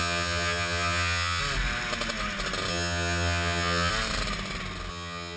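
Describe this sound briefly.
Go-kart engine running hard, its pitch rising and falling with the throttle.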